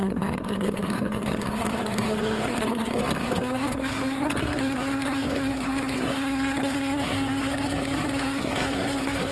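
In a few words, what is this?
RC plane motor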